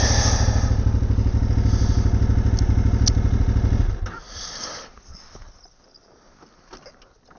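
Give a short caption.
Motorcycle riding at road speed: heavy wind rush on the microphone over the engine's low drone.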